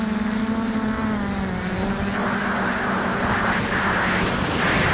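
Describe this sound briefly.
Lumenier QAV400 quadcopter's brushless motors and propellers buzzing in flight, heard from a camera on its frame, the pitch wavering up and down as the throttle changes.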